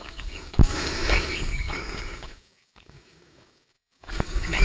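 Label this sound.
outdoor ambience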